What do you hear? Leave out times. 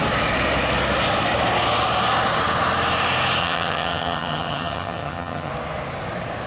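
Fire hazmat truck's siren winds up to a high pitch.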